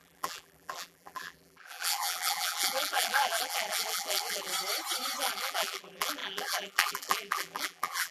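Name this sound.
caramelizing sugar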